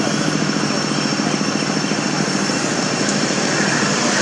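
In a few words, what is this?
engine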